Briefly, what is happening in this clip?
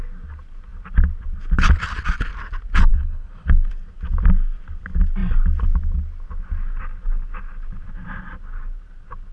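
Muffled, irregular knocks and thumps on an action camera carried on an enduro dirt bike jolting over rough, leaf-covered forest ground, with wind buffeting the microphone.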